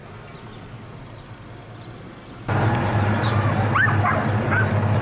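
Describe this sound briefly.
Dogs barking repeatedly, with a few drawn-out howls, over a steady low drone.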